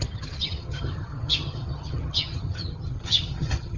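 Small birds chirping: short, high, falling chirps repeated about once a second, over a low rumble.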